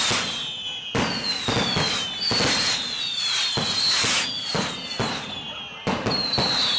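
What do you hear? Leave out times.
A dense barrage of fireworks: rapid firecracker bangs and crackling, overlapping with many whistling fireworks, each whistle falling in pitch. It starts abruptly and goes on without a break.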